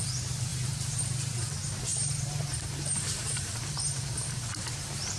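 Outdoor ambience: a steady low rumble with faint short high chirps rising in pitch every second or two, and one sharp click about four and a half seconds in.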